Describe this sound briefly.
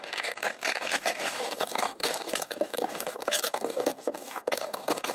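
Sped-up sound of a cardboard shipping box being opened: a key slitting the packing tape, the tape being peeled off, and cardboard scraping and crinkling in a fast run of clicks and rustles.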